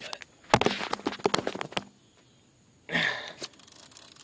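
Handheld camera being jostled and handled: a quick run of knocks and rattles, then a short rush of noise about three seconds in.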